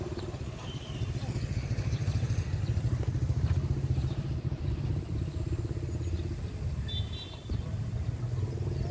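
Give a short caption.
Street traffic, motorcycles and cars, passing with a continuous low rumble. A few brief high-pitched tones cut through it.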